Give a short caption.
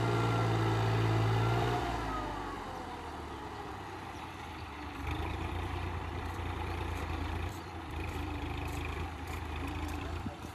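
Tractor diesel engine running steadily while tilling a field.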